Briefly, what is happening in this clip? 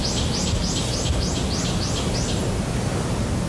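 A bird singing.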